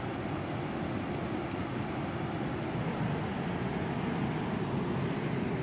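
Steady rush of river water pouring over a small waterfall and rapids.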